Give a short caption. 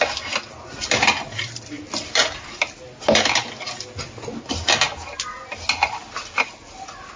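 A hand kneading a crumbly vegetable seekh kebab mixture in a ceramic plate.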